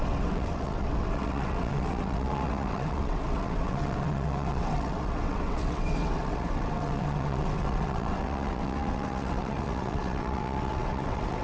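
Cummins ISLe8.9 straight-six diesel and ZF 6HP604C automatic gearbox of a double-decker bus under way, heard from inside the passenger cabin: a steady low rumble with a faint whine that climbs slowly in pitch over the second half.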